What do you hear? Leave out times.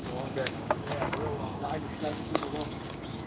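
Indistinct distant voices over a steady low background.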